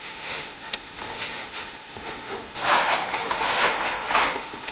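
Rustling and handling noise from someone moving with a handheld camera. It grows into a louder stretch of rustling about three seconds in, with a couple of sharp clicks.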